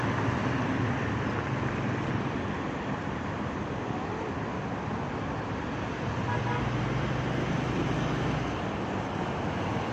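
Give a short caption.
Riding a motor scooter in heavy city traffic: a steady rush of road and traffic noise.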